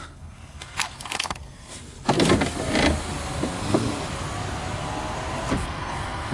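A vehicle's power window motor runs as the glass moves, starting suddenly about two and a half seconds in. A steady rumble carries on behind it.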